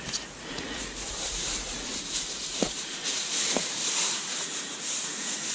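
Steady outdoor hiss of wind on the microphone, with two short, light knocks about two and a half and three and a half seconds in.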